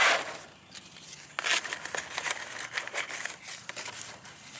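Cardboard box and paper instructions rustling and scraping as a folded steel wire cooking basket is packed back into its box, with small clicks and crackles throughout. The loudest rustle comes at the very start, with another about one and a half seconds in.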